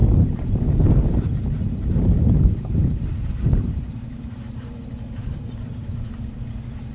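Handling noise from hands on a video camera while its zoom is adjusted: irregular low rumbling and bumps for about four seconds, then only a steady low hum.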